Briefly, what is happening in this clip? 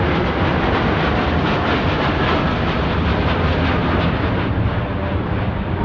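Boeing 787-8's twin GEnx-1B turbofans at take-off thrust.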